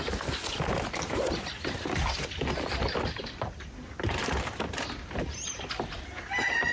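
Irregular knocks, thuds and rustling as bags and household items are handled and loaded into a car's boot and back seat, with a brief pitched call or tone near the end.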